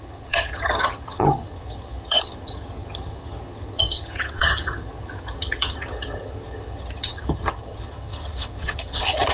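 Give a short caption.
A spoon clinking and scraping against a glass mixing bowl as spice-coated chicken pieces are stirred, in scattered sharp knocks.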